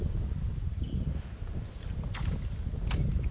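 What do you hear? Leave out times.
Wind rumbling on the microphone, uneven and low.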